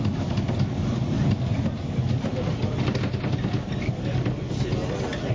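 Narrow-gauge railway passenger carriages running along the line: a steady rumble of wheels on rail, heard from inside a carriage, with many small clicks and rattles through it.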